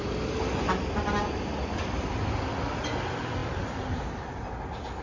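Coach bus engine running low and steady as the bus drives down a ferry's steel loading ramp, with a brief high tone about half a second in.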